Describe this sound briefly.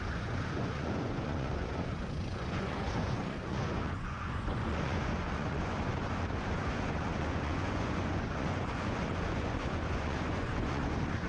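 Racing go-kart engine running hard at race pace, heard onboard, with the sound dipping briefly a couple of times.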